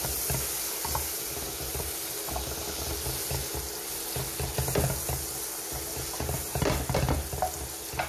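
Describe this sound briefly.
Butter sizzling in a hot nonstick frying pan as baguette slices fry in it.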